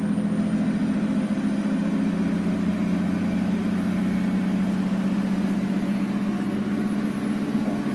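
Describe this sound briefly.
Scania N113CRB city bus heard from inside the passenger cabin while under way.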